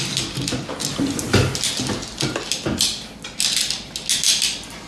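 M&M candies clicking and rattling against a ceramic plate as they are picked out by hand: a scatter of irregular light clicks.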